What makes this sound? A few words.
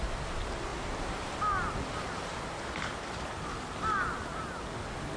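bird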